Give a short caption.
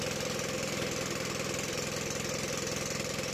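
Small engine running steadily at a constant speed, typical of the motor pump used to drain a fish pond.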